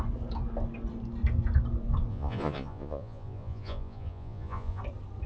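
Light, irregular clicks and ticks of a baitcasting rod and reel being worked while a jig is retrieved, over a low rumble. A steady low hum runs for a couple of seconds near the start.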